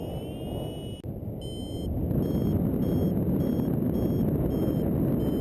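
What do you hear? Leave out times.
Wind buffeting the action camera's microphone in flight.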